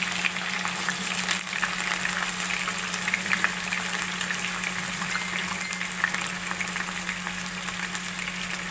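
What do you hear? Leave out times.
Marinated chicken drumsticks and thighs frying in hot oil in a nonstick pan.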